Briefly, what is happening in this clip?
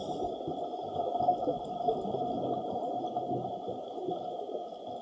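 Underwater ambient noise.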